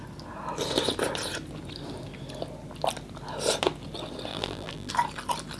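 Close-miked eating sounds of vegetarian mì Quảng noodles and toppings: wet chewing with short mouth smacks, and a brief slurp of noodles about three and a half seconds in.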